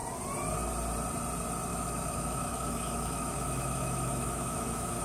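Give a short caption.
CNC lathe turning a brass part under constant surface speed control.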